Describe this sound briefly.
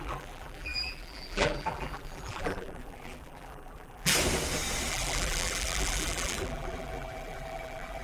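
A JR Kyushu 811 series electric train stands at a station. A couple of sharp knocks come first.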